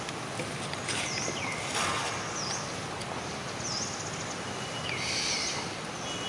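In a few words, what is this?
bird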